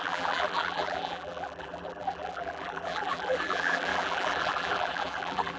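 Audience laughing steadily, many voices chuckling and snickering together.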